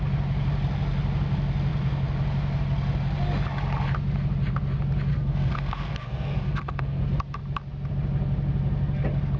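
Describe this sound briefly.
Land Rover Discovery engine running steadily, heard from inside the cabin as it crawls along a muddy trail.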